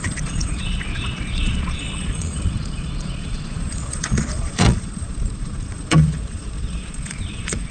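Handling noises in a fishing kayak as a just-caught crappie is held and unhooked: a sharp knock about four and a half seconds in, with a few lighter clicks and soft thumps.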